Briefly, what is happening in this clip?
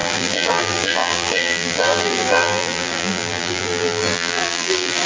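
Onions and masala frying in oil in a pan, sizzling steadily while a spoon stirs them.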